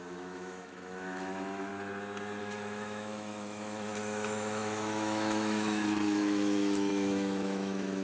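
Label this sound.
motorcycle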